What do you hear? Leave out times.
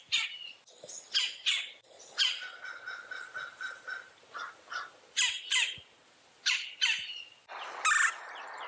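Red-bellied woodpecker calling from a recording.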